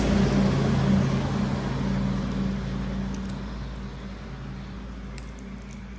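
A steady low engine hum, most likely a passing motor vehicle, loud at first and fading away over several seconds, with a few faint light clicks on top.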